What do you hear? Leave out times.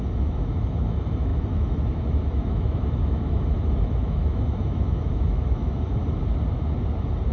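Running noise inside an N700S Shinkansen car at speed, heard at the window.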